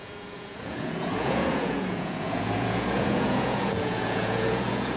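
Forklift engine running and picking up speed as the forklift drives off. The engine grows louder about half a second in and then holds steady.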